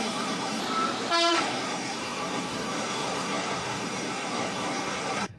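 A single short vehicle horn toot about one and a half seconds in, one steady note, over a constant background of noise.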